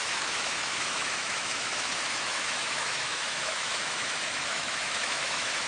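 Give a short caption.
Water from a man-made backyard waterfall splashing and trickling over stone steps into a pond, a steady rushing hiss.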